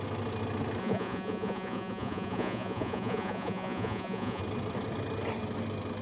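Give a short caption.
Heavy construction-machine diesel engine running steadily, a constant low drone with scattered faint clicks.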